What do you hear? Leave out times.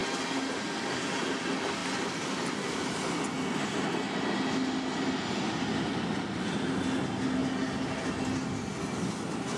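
Freight cars of a passing manifest train (covered hoppers, tank cars and flatcars) rolling by at close range: a loud, steady rumble and rattle of steel wheels on the rails.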